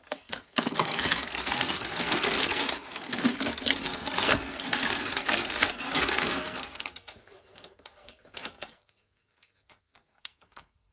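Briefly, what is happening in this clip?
Tissue paper crinkling and rustling as it is folded back and handled in bursts.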